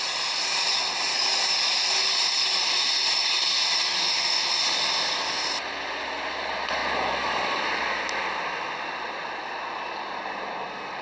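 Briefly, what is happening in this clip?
Tram running along the track.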